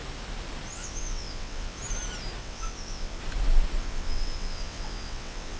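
Wind gusting on the microphone, with small birds giving four or five thin, high whistling calls, some sliding down in pitch.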